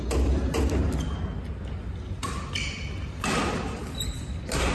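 Badminton doubles rally on an indoor court: several sharp racket hits on the shuttlecock and footfalls, echoing in a large hall, with short shoe squeaks on the court floor between them.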